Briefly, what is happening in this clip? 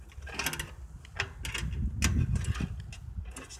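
Irregular clicks, knocks and scrapes of flexible metal electrical conduit and its fitting being handled and pushed into the electrical compartment of an outdoor air-conditioning condenser, over a steady low rumble.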